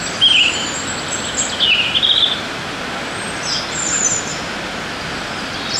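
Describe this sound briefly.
Small birds chirping and twittering.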